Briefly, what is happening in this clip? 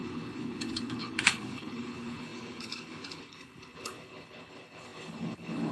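Small metal clicks and clinks of hand tools working on a chop saw's drive pulley and motor shaft.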